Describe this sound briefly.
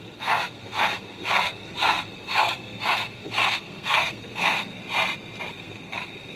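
Steam sound from an O gauge model tank locomotive under digital (DCC) control.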